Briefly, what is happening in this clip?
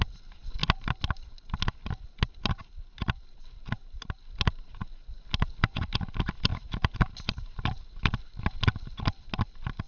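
Mountain bike ridden fast over a rough dirt trail: dense, irregular rattling and knocking from the bike and tyres over roots and rocks, with wind rumble on the rider-mounted camera's microphone.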